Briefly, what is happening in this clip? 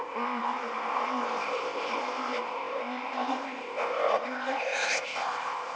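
A race car's engine revving hard.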